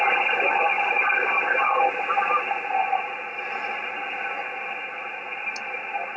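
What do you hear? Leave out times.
Single-sideband shortwave receiver audio from an Icom IC-7610 on the 20-metre band: a weak, distant voice too faint to make out, under band noise and hiss.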